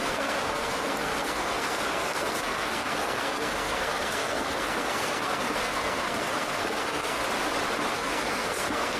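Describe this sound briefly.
Steady rain falling, a dense even hiss with scattered sharper ticks of single drops.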